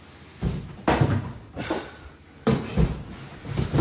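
Cardboard boxes being shoved and knocked about on a tiled floor: about six irregular bumps and knocks with scraping between them.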